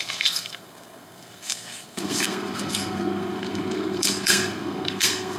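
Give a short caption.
Metal parts of a Mauser C96 pistol being handled and worked: a string of small clicks, clinks and scrapes of metal on metal.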